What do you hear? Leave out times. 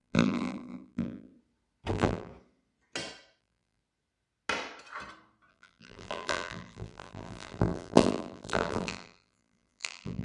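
Irregular knocks, clicks and clatter of an immersion blender's plastic and stainless steel parts and their packaging being handled during unpacking, in stop-start bursts with short pauses. The blender is not running.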